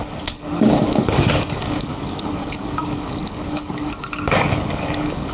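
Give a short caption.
Shotgun shots on a trap-shooting line.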